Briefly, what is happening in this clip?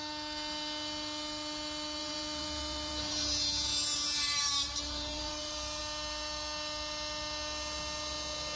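Cordless orbital sander running with a steady motor whine while it sands a plastic radiator grille.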